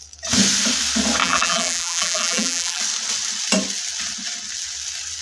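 Vegetable paratha sizzling in a hot oiled nonstick pan, the sizzle starting suddenly about half a second in as the flipped paratha lands, then easing off slowly. A few short taps come near the end.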